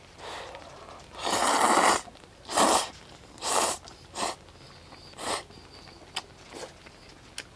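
A person slurping hot jjapagetti (Korean black-bean instant noodles) from a bowl: one long, loud, airy slurp, then four or five shorter ones about a second apart, with a few small clicks near the end.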